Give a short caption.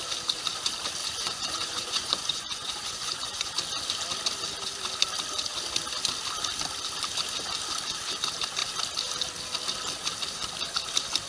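Small boat's motor running steadily, a fast even mechanical hum, with faint voices in the background.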